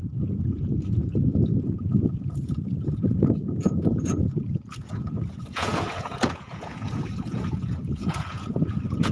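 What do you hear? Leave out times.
Water sloshing and gurgling against a small fishing boat, with a low rumbling noise that swells and fades and many sharp knocks and clicks scattered throughout.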